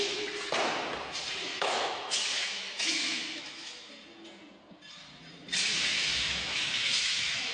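Kung fu broadsword form: a run of sudden swishes of the dao and thuds of footwork, several in quick succession, easing off about halfway through before a long loud stretch near the end.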